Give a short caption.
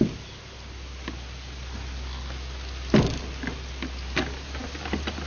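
Knocks and clicks from a wooden shed door with a metal pull handle and barrel latch being handled and shut.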